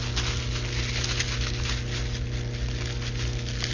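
Bubble wrap crinkling and crackling irregularly as it is handled and pulled off a packed part, over a steady low electrical hum.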